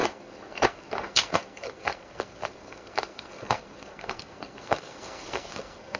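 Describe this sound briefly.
A person chewing crispy fried food close to the microphone: dense, irregular crunches and crackles.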